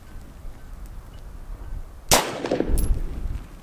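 A single rifle shot about two seconds in, sharp, with a short echo trailing off: a Knight's Armament SR-15, a 5.56 mm AR-15-type rifle, fired once.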